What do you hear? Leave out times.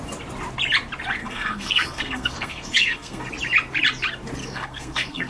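Pet finches chirping and calling: a busy stream of short, high chirps with a few brief pauses.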